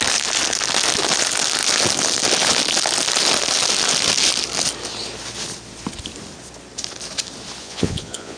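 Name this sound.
plastic packaging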